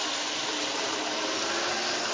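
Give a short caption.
Z-scale model train running on the layout's track: a steady hiss of wheels and small motor, with a faint whine that rises and falls as it goes round the loops.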